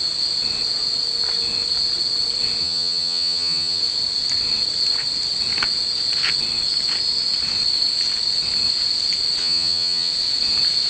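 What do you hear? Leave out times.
Cicadas shrilling in a steady, high-pitched chorus.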